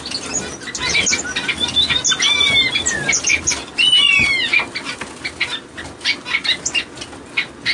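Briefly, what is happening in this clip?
Several finch nestlings close to fledging chirping in the nest, with many short, high calls that bend in pitch, over scratchy rustling and clicks of the nest material.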